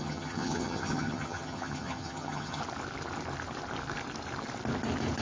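A pot of chicken, green bean and potato stew bubbling steadily on the hob. Near the end comes a quick run of about five sharp knocks, the loudest sound.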